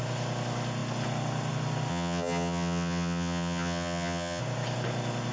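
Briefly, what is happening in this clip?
Steady electric hum of an industrial sewing machine's motor running idle, with a few faint taps.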